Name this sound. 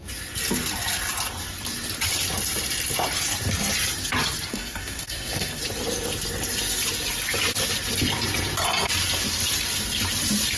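faucet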